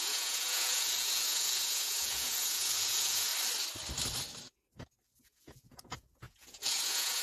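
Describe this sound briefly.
Angle grinder with a cut-off disc cutting a small steel tube clamped in a bench vise, in three steady runs separated by short pauses.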